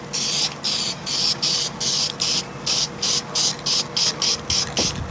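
Aerosol spray can of clear coat lacquer spraying in rapid short bursts, a pulsing hiss several times a second, laid on thick.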